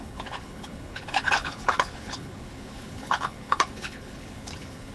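Short light clinks and rattles of small metal gear being handled and set down on a table, in little clusters about one and a half seconds in and again past three seconds.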